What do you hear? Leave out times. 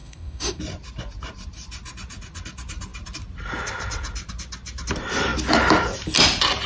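Pencil ruling lines on paper along a metal straightedge: faint, quick scratching strokes.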